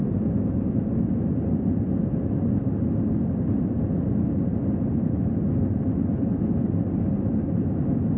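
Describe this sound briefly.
Steady engine and rushing-air noise heard inside an airliner cabin during the takeoff run and climb: a loud, low, even noise with a faint steady hum.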